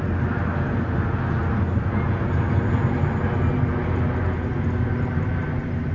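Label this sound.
engine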